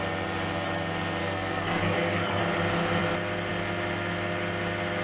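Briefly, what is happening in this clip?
Engine and propeller of an Aerochute powered parachute microlight running steadily in cruising flight, a constant drone.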